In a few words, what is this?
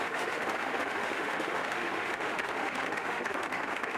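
applause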